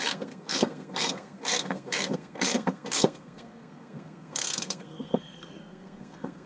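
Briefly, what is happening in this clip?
Ratchet-and-pawl clicking: scattered light clicks.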